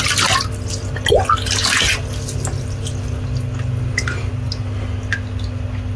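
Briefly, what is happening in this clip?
Small amounts of water splashing and dripping in a nearly drained aquarium container.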